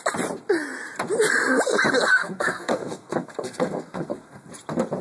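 A person stomping repeatedly on the roof of an SUV, a run of short thumps on the body, mixed with breathy laughing and wheezing from the onlookers in the first half.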